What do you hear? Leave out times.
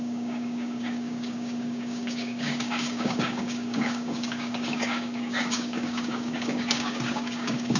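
Two Silky Terriers play-wrestling.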